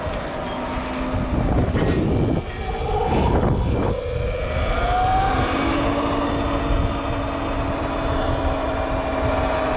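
Sur Ron X electric dirt bike under way: the motor and drive whine, rising in pitch about three and a half to five and a half seconds in as it picks up speed and then holding steady, over heavy wind rumble on the microphone.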